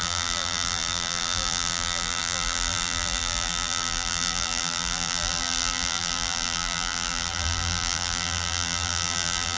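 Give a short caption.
Steam locomotives standing with steam escaping: a steady, continuous hiss.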